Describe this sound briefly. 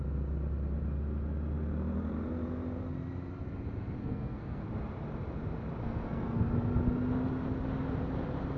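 Motorcycle engine running under way.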